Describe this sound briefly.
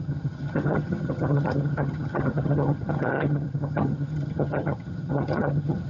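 Wind buffeting the microphone, a continuous low rumble broken by irregular gusty thumps.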